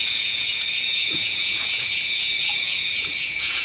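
Night insects chirring steadily, a high, continuous, evenly pulsing drone.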